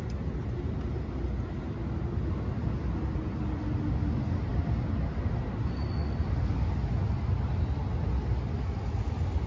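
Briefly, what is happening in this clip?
Japanese level-crossing warning bell ringing steadily while a limited express train runs over the crossing, its wheels clacking over the rail joints.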